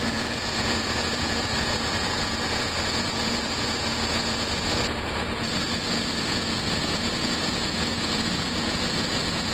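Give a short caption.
Copeland semi-hermetic three-phase refrigeration compressors running with their condenser fans: a steady hum over an even fan rush.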